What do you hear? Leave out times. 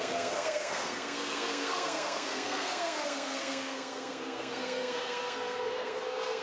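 Historic Formula One cars' engines running at high revs as the cars race past, several engines overlapping, with the pitch dropping away several times.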